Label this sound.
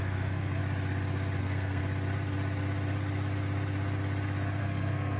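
tractor engine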